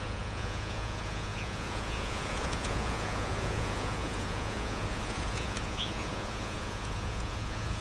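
A fishing boat's engine running steadily under way, a low, even drone with the rush of wind and water over it.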